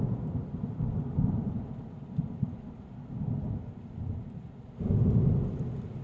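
Thunder rumbling over steady rain. The rumble is loud at the start, eases off, and swells again about five seconds in.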